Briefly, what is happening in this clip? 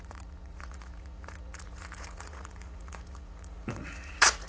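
Clear plastic tobacco pouch crinkling and rustling as it is opened by hand, with a few louder sharp crackles.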